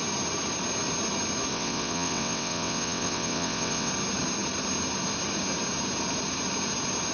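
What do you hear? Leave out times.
Cessna Citation Sovereign business jet's Pratt & Whitney Canada PW306C turbofans running steadily at ground idle, a constant rush with a steady high whine.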